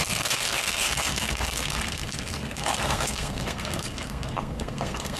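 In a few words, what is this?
paper wrapper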